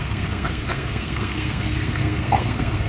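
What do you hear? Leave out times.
Mallard ducks giving a few faint, scattered short calls over a steady low rumble.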